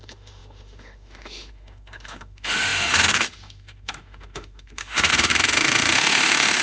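Cordless power tool driving the golf cart solenoid's mounting bolts home: a short run of under a second about two and a half seconds in, then a longer run of about two seconds from past the halfway point.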